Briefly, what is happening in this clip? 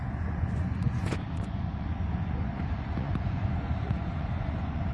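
Diesel freight locomotives running as they haul a train across an overpass, a steady low rumble.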